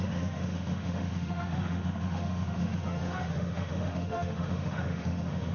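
A car engine idling with a steady low rumble, under the chatter and shouts of a crowd.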